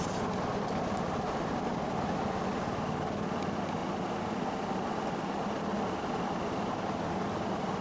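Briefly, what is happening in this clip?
Vintage Evergo-built Montgomery Ward 48-inch cast-aluminium spinner ceiling fan running at high speed: a steady rush of air from the blades over a low motor hum.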